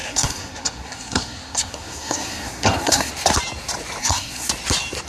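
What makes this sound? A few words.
basketball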